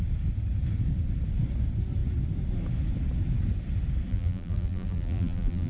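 Steady low rumble of sea wind buffeting the microphone, with surf washing on the rocks.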